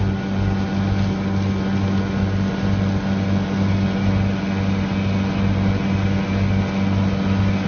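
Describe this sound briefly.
Tractor engine running under load while a Kuhn disc mower cuts grass, heard from the cab as a steady mechanical hum.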